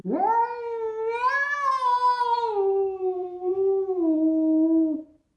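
Orange tabby house cat giving one long, drawn-out yowl of about five seconds, a territorial warning at a rival cat. The pitch climbs sharply at the onset, then sinks slowly, stepping down near the end before it cuts off.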